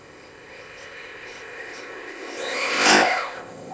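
Traxxas Slash 4x4 brushless RC truck at top speed on a 3S LiPo, its motor and on-board-audio engine sound growing louder as it approaches, passing close by about three seconds in, with the pitch dropping as it goes past.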